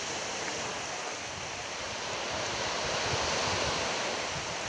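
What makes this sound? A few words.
sea waves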